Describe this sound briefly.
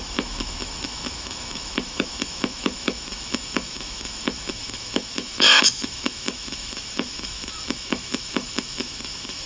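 PSB7 spirit box scanning the AM band, heard through a small external speaker.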